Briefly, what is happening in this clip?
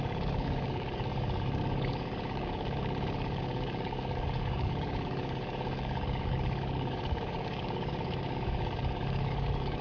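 Small boat motor running steadily, an even hum that holds the same pitch throughout.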